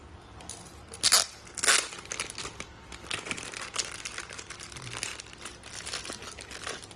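Clear plastic wrap being peeled and torn off a Zippo lighter box, crinkling in a run of sharp crackles. The loudest crackles come about one to one and a half seconds in, and lighter crinkling goes on for several seconds after.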